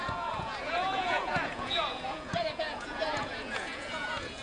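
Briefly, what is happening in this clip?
Several voices calling out and shouting across an open football pitch, overlapping.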